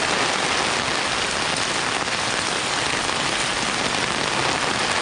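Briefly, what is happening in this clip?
Heavy rain pouring down in a steady, unbroken downpour.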